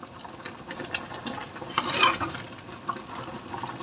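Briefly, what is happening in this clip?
A spoon stirring a pot of kolak in a saucepan, scraping and lightly clinking against the pot.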